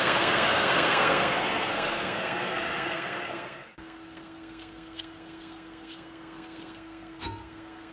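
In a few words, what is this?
blowtorch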